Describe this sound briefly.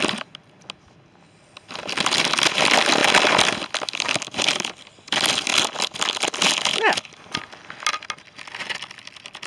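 A plastic bag crinkling and rustling right against the microphone as it is handled, in several bursts with short pauses between.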